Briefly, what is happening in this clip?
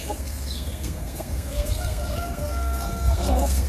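A flock of hens clucking as they forage.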